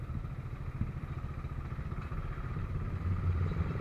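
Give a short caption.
Motorcycle engine running steadily under the rider, with a low rumble throughout.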